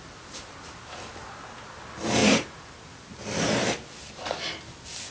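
Pencil drawn along a ruler on paper: two short strokes about two and a half and three and a half seconds in, followed by a few fainter rubs of hand and ruler on the paper.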